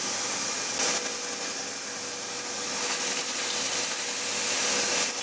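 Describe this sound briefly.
A milling machine's 12 mm end mill cutting a slot to full depth in a metal block, with a steady whine from the motor and gearing.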